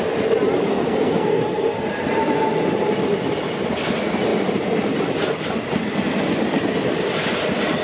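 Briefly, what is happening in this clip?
Passenger train coaches running past close by at speed.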